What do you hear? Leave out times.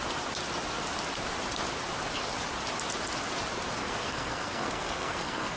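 Steady rain falling, an even hiss with many scattered sharp raindrop ticks.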